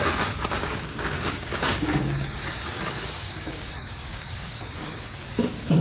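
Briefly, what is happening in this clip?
Crumbled cauliflower sizzling and steaming on a hot Blackstone flat-top griddle, a steady frying hiss. A few short knocks and scrapes sound over it.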